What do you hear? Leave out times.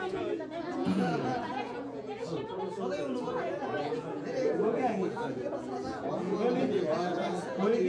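Several people talking at once: the overlapping chatter of a small seated group.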